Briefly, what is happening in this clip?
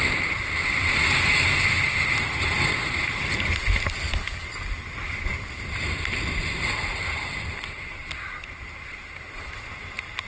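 Strong wind buffeting the microphone and water rushing and slapping past a windsurf board sailing at speed in 30-knot-plus wind. The rush is steady.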